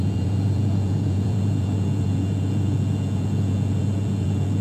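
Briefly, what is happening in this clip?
Turboprop airliner in flight, heard inside the passenger cabin: the propellers and engines give a steady low drone with a strong hum and its overtones.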